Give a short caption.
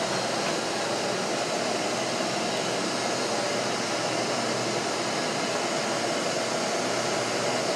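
Bee vacuum running steadily on low suction as its hose draws honeybees off the exposed comb.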